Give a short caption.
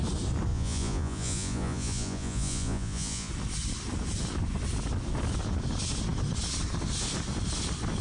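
A VT 98 Uerdinger railbus's underfloor diesel engine runs close alongside with a low, pulsing drone, over the even, rapid exhaust beats and hiss of the S3/6 steam locomotive working at speed.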